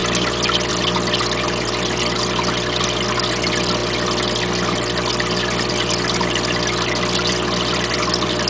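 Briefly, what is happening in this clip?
Aquarium water trickling and splashing steadily at the surface, with a steady low hum underneath.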